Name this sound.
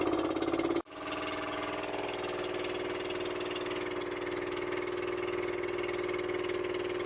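boat engine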